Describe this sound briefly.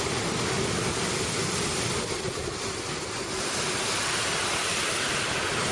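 Storm waves on Lake Superior breaking and churning in heavy surf, with strong gusting wind blowing on the microphone.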